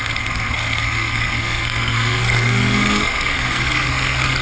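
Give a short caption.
Honda Civic four-cylinder engine pulling through a gear.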